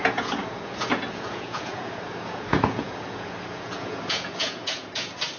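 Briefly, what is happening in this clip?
Commercial planetary stand mixer whipping a stainless bowl of white foam.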